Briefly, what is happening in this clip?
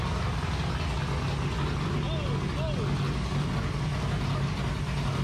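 Dirt-track stock car's engine running through its newly fitted mufflers as the car is driven slowly out of the shop: a loud, steady, deep exhaust note.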